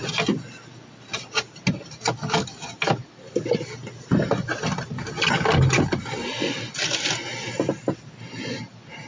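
Handling noise inside a car: scattered light knocks and clicks, with a few short bursts of rustling, as a small cardboard box and a plush doll are handled.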